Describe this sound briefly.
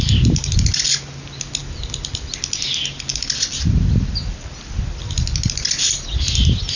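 Tree swallows giving bursts of rapid clicking mixed with short chirps, the clicking that seems to be the pair's signal to begin mating. Low fluttering bursts of wing-flapping come in between.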